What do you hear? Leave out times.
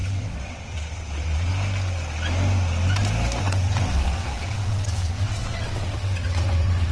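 Opel Frontera SUV's engine running at low revs, its note swelling and easing as the vehicle crawls through mud and over rocks, with occasional knocks from the chassis and tyres.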